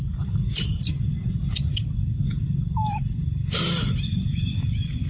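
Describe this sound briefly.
Three short, falling squeaks from young macaques.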